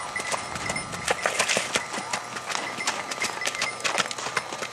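Hoofbeats of a gaited Tennessee Walking Horse filly shod with plain steel keg shoes, clip-clopping on a gravel track in a quick, even series of sharp strikes. The sharpest strike comes about one and a half seconds in.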